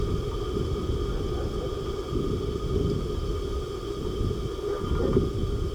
Atkočiškės, Lithuania, in empty beer can